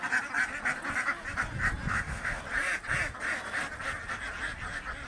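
A flock of domestic ducks quacking continually, many birds calling over one another.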